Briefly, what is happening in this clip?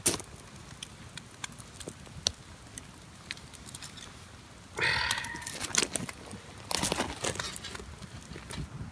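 Mostly quiet.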